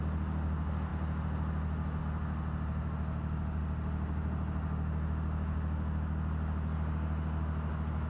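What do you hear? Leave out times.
Fishing trawler's diesel engine running steadily under way, a constant low drone, with water rushing and splashing along the hull from the bow wave.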